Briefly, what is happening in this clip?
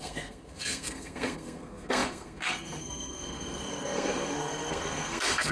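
iFetch automatic ball launcher taking a tennis ball: two sharp knocks as the ball drops into its funnel.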